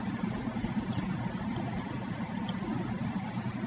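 Steady low background rumble with no speech, like a motor or engine running in the background.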